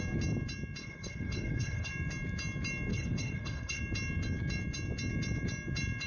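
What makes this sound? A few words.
crossing bell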